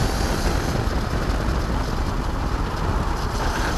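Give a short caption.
Electric racing kart at speed: a thin motor and drive whine that rises slowly in pitch as the kart accelerates, several times, under heavy wind rush and tyre and road noise.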